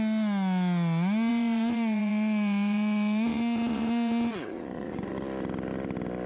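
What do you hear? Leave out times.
Chainsaw idling and revving up several times.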